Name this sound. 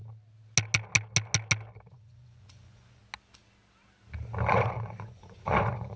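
paintball marker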